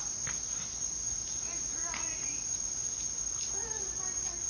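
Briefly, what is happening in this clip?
Steady, high-pitched chorus of singing insects, unbroken and even in level.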